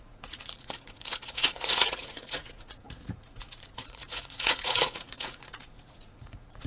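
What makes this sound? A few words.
foil wrapper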